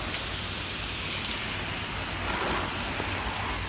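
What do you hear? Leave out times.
Crows cawing in several short runs of three to six calls, over a steady hiss of water spray from a garden-hose nozzle wetting the car.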